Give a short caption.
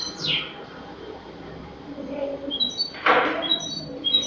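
European goldfinch singing: three phrases of rapid, high twittering.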